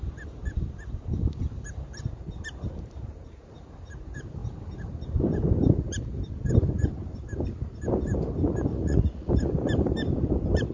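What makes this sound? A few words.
prairie dog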